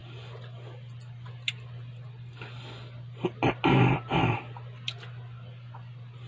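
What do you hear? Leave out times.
A person chewing a mouthful of ham on bread with the mouth closed: soft wet mouth noises and small clicks.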